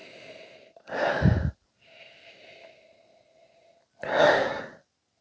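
A man sniffing whisky in a nosing glass held under his nose: two long inhalations through the nose, about three seconds apart.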